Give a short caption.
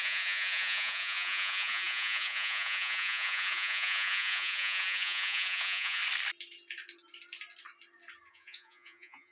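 Food sizzling loudly in hot oil in a kadai as curry leaves and chillies fry.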